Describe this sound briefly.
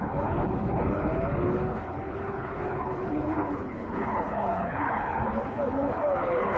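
Drift cars' engines revving hard up and down as they slide through the course, with tyres squealing.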